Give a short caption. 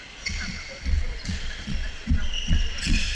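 Badminton hall sound: irregular thuds of players' feet on the wooden court floor and sharp racket strikes on shuttlecocks from the courts in play, with voices in the large gym.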